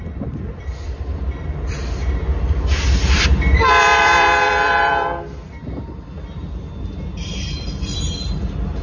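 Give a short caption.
Norfolk Southern freight train passing close by.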